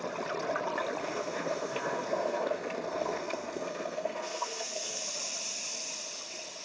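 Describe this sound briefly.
Underwater scuba breathing heard through the camera housing: the diver's regulator and exhaled bubbles.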